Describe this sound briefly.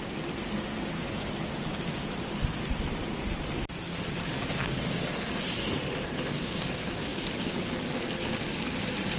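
N-scale model trains running: a steady rushing rattle of small wheels on the track with a faint motor hum.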